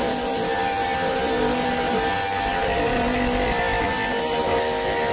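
Harsh, distorted noise drone with several steady held tones layered through it: a dark, grating horror-style soundtrack that stays at an even loudness.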